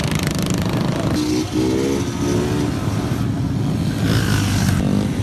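Small mini-bike motorcycle engines running on a group ride, with one engine note standing out briefly about one and a half seconds in.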